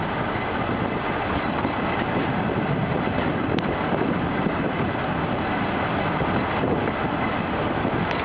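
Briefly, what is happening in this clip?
Wheels and bogie of a 1950s Brossel railcar (SNCB ES401 catenary-service vehicle) running along the track: a steady rumble of wheels on rail and running gear, with four sharp knocks spread through it.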